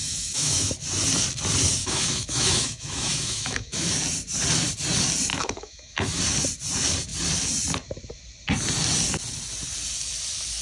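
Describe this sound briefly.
Rubber brayer rolling ink across a large carved linoleum block.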